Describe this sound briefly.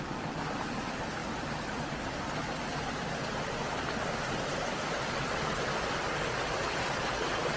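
Small woodland brook cascading over mossy rocks: a steady rush and splash of running water.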